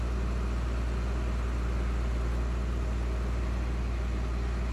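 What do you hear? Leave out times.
Heavy diesel engine running steadily at a constant low speed, a deep even hum with no change in pitch.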